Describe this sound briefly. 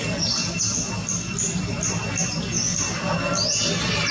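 Small birds chirping in the trees.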